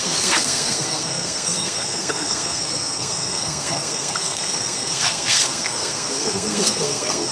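Steady high-pitched insect chorus, a continuous buzz on two high pitches, with a few faint short clicks scattered through it.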